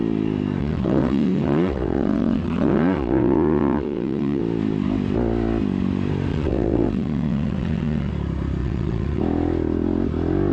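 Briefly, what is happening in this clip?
Dirt bike engine ridden hard on a motocross track, heard from on the bike.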